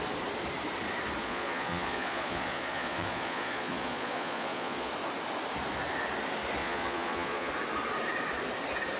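Several small waterfalls pouring down a rock face into a pool: a steady, loud rush of falling water.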